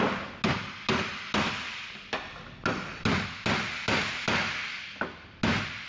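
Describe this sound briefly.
Hammer blows driving a metal pin into a Ford pedal assembly.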